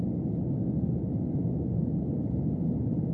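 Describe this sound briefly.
Boeing 777 jet engine and airflow noise heard inside the passenger cabin: a steady, loud, low rumble.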